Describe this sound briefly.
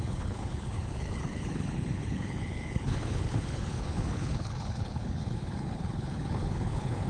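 Motorcycle engine running steadily on the move, with road and wind noise.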